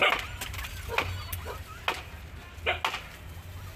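Puppies yapping, two short sharp yaps, one a fraction of a second in and one about three seconds in, among a series of sharp clicks and snaps about once a second.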